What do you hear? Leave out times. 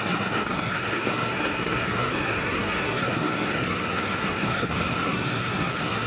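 Wind rushing over a motorcycle-mounted camera at road speed.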